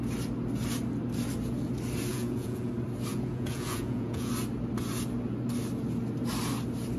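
Grout being worked across floor tiles: a series of irregular rubbing, scraping strokes, about one or two a second, over a steady low hum.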